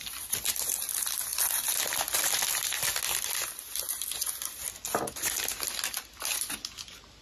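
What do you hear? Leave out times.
Plastic poly mailer and paper mailer being opened by hand: crinkling, rustling and tearing, with many scattered sharp crackles.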